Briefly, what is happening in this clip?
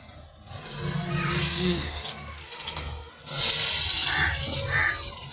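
Raw chicken pieces sizzling in hot oil and onions in a metal pan, stirred with a spatula that scrapes against the pan. The hiss comes in two surges.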